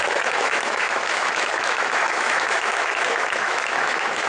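Audience applauding: a dense, steady patter of hand claps that eases off slightly toward the end.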